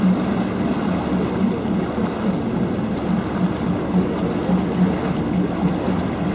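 Vaporetto water bus under way: water rushing and churning along the hull and in the wake, steady throughout, with the boat's engine humming underneath.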